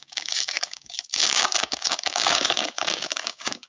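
Foil wrapper of a trading-card pack crinkling as it is torn open by hand, loudest in the middle.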